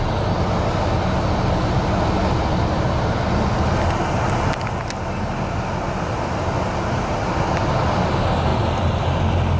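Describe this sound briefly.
Steady low rumble of a moving bus, its engine and road noise heard from inside the cabin.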